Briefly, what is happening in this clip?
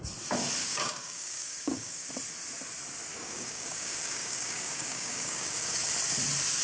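Steaks sizzling on the hot grates of a propane Weber Genesis gas grill as they are laid on one after another with metal tongs.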